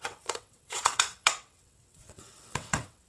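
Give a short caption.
Scattered light taps and clicks of a clear rubber stamp on its acrylic block and card stock being handled on a craft table.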